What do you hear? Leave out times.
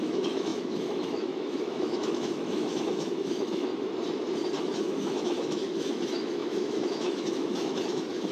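A freight train's loaded container flatcars rolling past at steady speed: continuous wheel-on-rail noise with scattered clicks from the wheels passing over the track.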